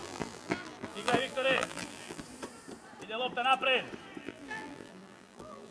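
Short high-pitched shouts of voices around a youth football pitch, in two bursts about one and three and a half seconds in, with scattered sharp knocks in between.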